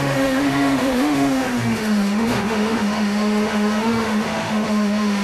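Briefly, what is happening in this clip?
Peugeot 306 Maxi rally car's naturally aspirated four-cylinder engine heard from inside the cabin, run hard and high in the revs. Its pitch drops and climbs back several times as the driver shifts and lifts for corners.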